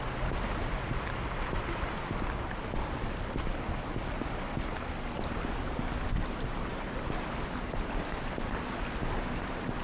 Łyna-Zamek - River Łyna near Olsztyn's castle (1)